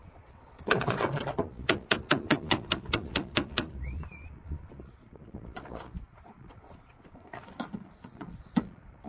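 Ratchet wrench clicking rapidly at the truck's battery, about six clicks a second for some three seconds, followed by a few scattered knocks.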